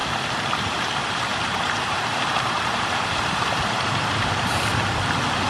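Steady wind noise: a hiss of wind through tree leaves over a low, uneven rumble.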